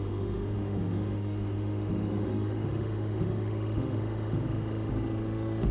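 Yamaha Vixion's single-cylinder engine running steadily while riding at road speed, with a steady hiss of wind and road noise over it.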